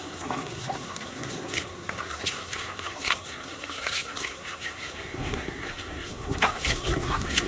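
Water trickling, with scattered small splashes and drips.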